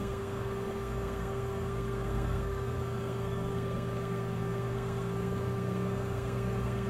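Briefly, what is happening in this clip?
Steady hum of several unchanging tones, one mid-low tone the strongest, with no other events.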